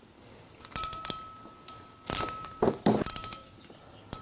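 Hand ratcheting crimper clicking and snapping as its handles are squeezed to crimp terminal pins onto light wires: several clusters of sharp clicks from about half a second in, one louder snap near the middle.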